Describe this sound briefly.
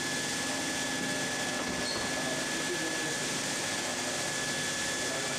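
Automatic pail-filling machine running with a steady mechanical hum.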